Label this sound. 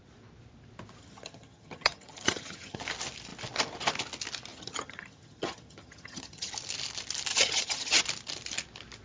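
card pack wrapper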